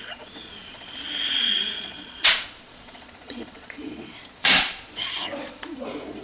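A woman's voice with a high held tone about a second in, and two sharp smacks about two seconds apart, the second louder.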